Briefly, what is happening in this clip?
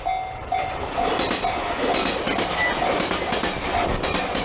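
Electric commuter train approaching along the tracks and passing close by.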